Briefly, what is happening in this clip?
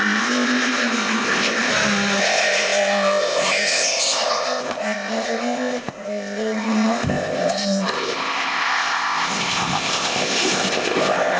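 Rally car engines at full throttle on a special stage, several cars passing in turn. Each engine climbs in pitch and drops back as the driver shifts gear and lifts for corners.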